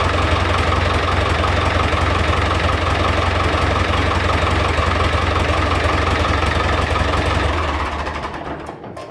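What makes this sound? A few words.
tractor engine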